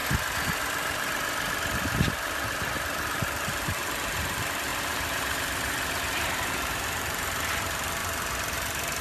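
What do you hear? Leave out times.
Lexus IS250's 2.5-litre V6 idling steadily.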